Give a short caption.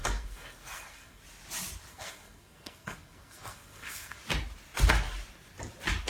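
Scattered soft thumps and rustles of a gymnast's body, hands and feet landing and sliding on a folding foam gym mat.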